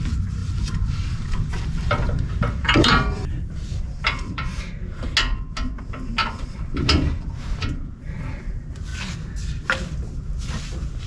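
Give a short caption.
Steel hand tools clinking and knocking against a truck's front brake caliper bracket as a wrench and a long ratchet are fitted to and worked on the bracket bolts. Irregular metallic clicks and clanks, a few ringing briefly.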